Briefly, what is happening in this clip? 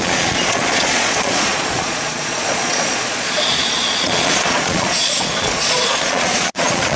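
Automated side-loader garbage truck working at the curb: its diesel engine runs under load while the hydraulic arm lifts and dumps trash carts, with a few short air-brake hisses.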